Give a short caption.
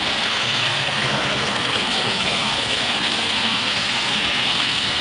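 HO scale model train running steadily along its track, heard from a camera riding aboard it: an even, unbroken running noise with a strong high hiss.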